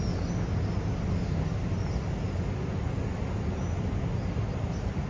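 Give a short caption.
Harbour ambience: a steady low machinery hum, with faint short bird chirps scattered over it.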